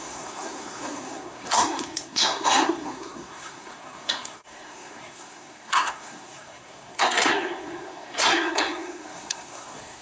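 Brass fittings clinking and knocking against a steel panel radiator as they are handled and screwed into its ports by hand. There are several short, sharp clatters at irregular intervals.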